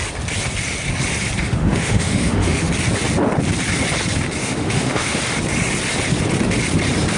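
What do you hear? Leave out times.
Loud, steady wind noise buffeting an action camera's microphone while going fast down a snowy ski slope.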